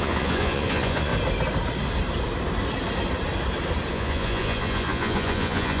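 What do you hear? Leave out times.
Loaded-or-empty coal hopper cars of a freight train rolling steadily past on the rails, wheels clicking over the rail joints, with a faint high whine over the rumble.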